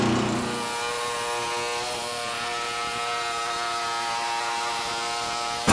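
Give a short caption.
Pneumatic air chisel buzzing as it cuts through a car's steel rear quarter panel.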